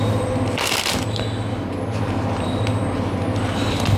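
Oracle cards being shuffled by hand: a short riffling burst about half a second in, then two sharp clicks of cards near the end, over a steady low hum.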